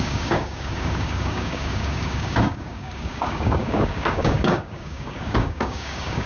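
Wildfire burning at close range: sharp pops and cracks from the burning vegetation and car, several of them bunched around the middle, over a steady low rumble.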